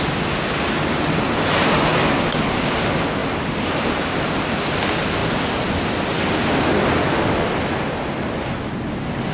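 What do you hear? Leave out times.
Ocean surf breaking and washing over rocks, heard from inside a rock tunnel, with wind on the microphone.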